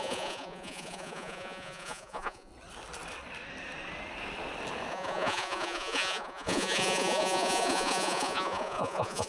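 Traxxas Maxx V2 RC monster truck driving on gravel: the electric motor whines and the tyres rumble and crunch over loose stones. About two-thirds of the way through it suddenly gets louder, and a few sharp clicks follow near the end.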